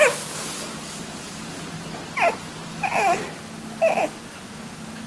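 French bulldog puppy whining in short, high cries: two in quick succession at the start, then three more a few seconds later, one of them sliding down in pitch.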